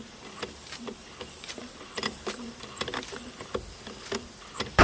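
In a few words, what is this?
engine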